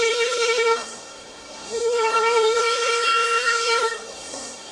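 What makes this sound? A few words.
steam whistle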